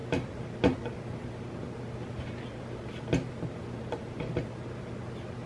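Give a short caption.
A handful of sharp, scattered clicks and taps from hands working a screw into a painted plate-holder board while hunting for its hole, over a faint steady low hum.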